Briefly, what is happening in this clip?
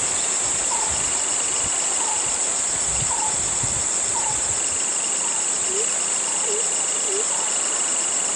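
Steady, shrill chorus of insects, with short bird chirps repeating now and then over it.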